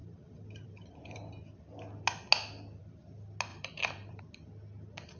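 AA batteries being fitted into the plastic battery compartment of a small LED video light, making a handful of sharp clicks and clinks, the two loudest close together about two seconds in and a few more over the next couple of seconds.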